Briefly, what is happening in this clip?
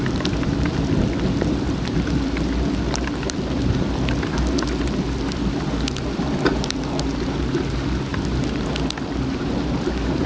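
Heavy rain, with drops striking the action camera's housing as scattered sharp ticks over a steady low rumble.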